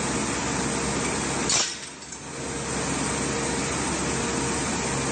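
Large glass sheets breaking with one sharp crash about one and a half seconds in, over steady workshop machinery noise with a constant hum.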